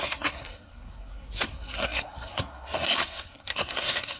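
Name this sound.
hoe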